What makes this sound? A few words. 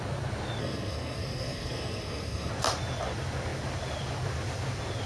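click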